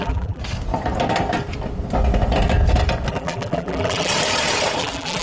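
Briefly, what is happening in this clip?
Helix manual push reel mower being pushed.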